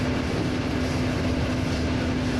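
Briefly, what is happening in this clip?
Cab interior sound of an LDE2100 (060-DA) diesel-electric locomotive's Sulzer diesel engine running steadily under power as the train rolls along the track, with a constant drone.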